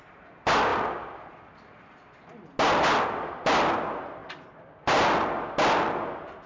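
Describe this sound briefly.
Gunfire at an indoor shooting range.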